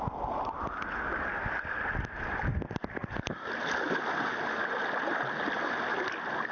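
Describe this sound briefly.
Pool water splashing and churning from a swimmer's freestyle strokes, picked up by a waterproof camera's microphone right at the water's surface as a steady noise.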